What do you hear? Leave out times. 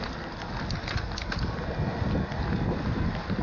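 Wind buffeting the microphone while riding a mountain bike: a steady, noisy low rumble with a few sharp clicks and rattles from the bike on the trail.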